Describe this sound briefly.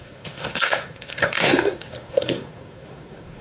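A handful of short crinkling, scraping rustles of plastic being handled.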